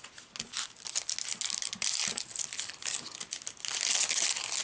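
Foil Yu-Gi-Oh booster pack crinkling and tearing as it is opened, a dense crackle that is loudest about four seconds in, after scattered clicks of trading cards being handled.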